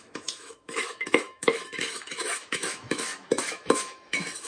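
Spatula scraping and knocking inside a stainless steel saucepan as sticky pecan pie syrup is worked out of it, in a quick run of strokes about three or four a second, with the metal pot ringing faintly after some of them.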